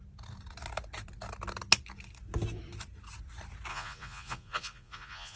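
Stickers and papers being handled: crinkly rustling with many small irregular clicks and taps, and a sharper tap about two seconds in.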